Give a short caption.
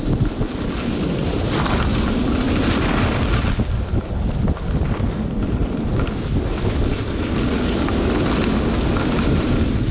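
Wind rushing over the microphone during a fast downhill run, with the hiss and scrape of edges sliding and carving on packed groomed snow that swell and fade with each turn.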